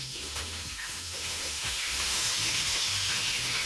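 Fish patties frying in hot oil in a pan, sizzling steadily; the sizzle grows louder about halfway through as a patty is turned over.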